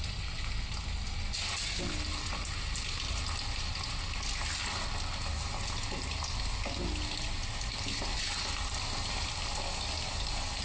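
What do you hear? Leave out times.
Raw chicken pieces deep-frying in hot oil in a wok.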